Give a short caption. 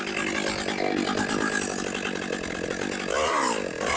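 Stihl chainsaw starting and running.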